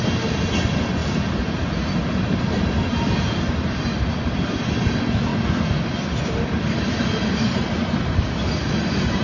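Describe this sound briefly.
Loaded oil tank cars rolling slowly past: a steady low rumble of wheels on rail, with sharp knocks at irregular intervals as wheels cross rail joints.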